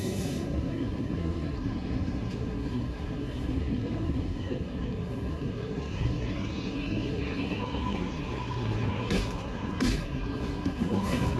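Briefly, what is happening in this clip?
R188 subway train on an elevated track passing close by. A steady rumble comes first.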